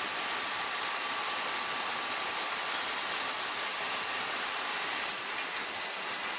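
Bag drop case packer for frozen food bags running: a loud, steady machine hiss and whir with a faint steady tone, and a few light clicks in the second half.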